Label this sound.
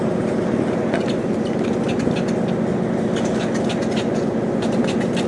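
cat chewing straw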